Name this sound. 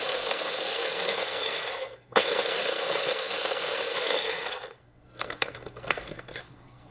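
food chopper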